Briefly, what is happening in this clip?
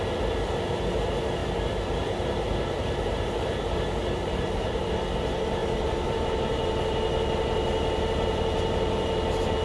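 EMD 12-710G3C-EC twelve-cylinder two-stroke diesel prime mover of an F59PHI passenger locomotive idling steadily. It gives a low engine rumble under several steady whining tones.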